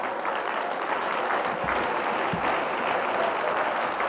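Audience applauding steadily, the dense patter of many hands clapping.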